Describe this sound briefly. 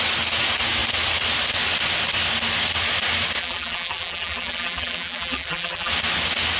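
HO-gauge model freight train of two-axle boxcars rolling past close by.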